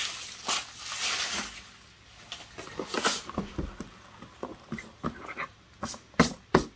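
Handling of a cardboard box: a soft rub as hands slide over the lid, then a series of light taps and knocks as the lid is worked off the box, with two louder knocks near the end.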